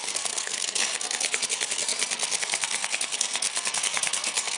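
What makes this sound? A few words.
model engine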